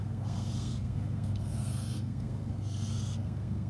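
Marker pen drawing on a whiteboard: three short squeaky scratching strokes, each about half a second long and about a second apart, over a steady low hum.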